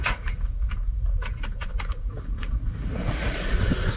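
Light knocks and clicks, two sharper ones right at the start, over a low steady rumble.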